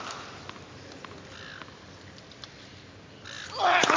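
Hushed tennis stadium crowd: a faint murmur with a few small clicks. Near the end a loud call with a falling pitch rises out of a sudden swell of crowd noise.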